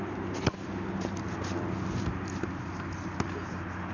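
A sharp, loud knock about half a second in and a fainter one near the end, over a steady low hum.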